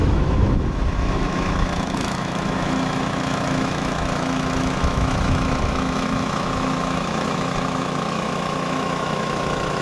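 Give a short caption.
Gas-engine two-stage snowblower running steadily under load as it clears deep snow.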